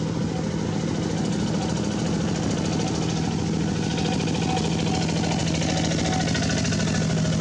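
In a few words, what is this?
engine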